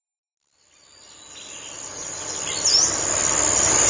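Silence for about a second, then a countryside ambience fades in: a steady high insect chirring like crickets, with a single short bird chirp a little before the end.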